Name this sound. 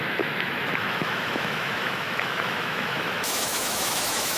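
floodwater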